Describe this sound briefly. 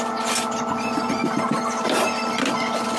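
Boxes, bags and plastic food containers being taken out of a pantry cabinet: scattered knocks, clicks and packaging rustles, a few of them sharper, over a steady hum.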